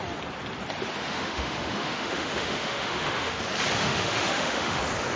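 Small waves washing and splashing over rocks at the water's edge, with wind buffeting the microphone. A wave surges in and splashes more loudly about three and a half seconds in.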